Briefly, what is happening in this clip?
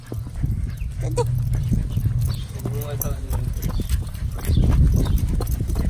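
Irregular footsteps on a concrete footpath during a walk with a small dog on a leash, over a low rumble of wind or handling on the phone's microphone.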